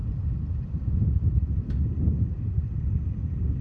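Steady low outdoor rumble, uneven in level, with one short high click about two seconds in.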